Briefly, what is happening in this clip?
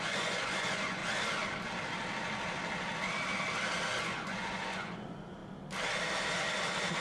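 Electric hand mixer's motor whirring, its pitch stepping up and down as it is switched between its four speeds to play a tune.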